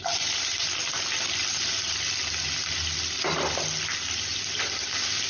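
Sliced onions hitting hot tempering oil in a pan: a loud sizzle starts suddenly a fraction of a second in and then carries on steadily as they fry.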